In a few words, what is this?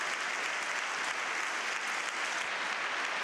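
audience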